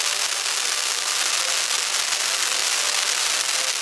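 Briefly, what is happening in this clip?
Firework fountains spraying sparks: a steady, dense hiss of many fine crackles with no single big bangs.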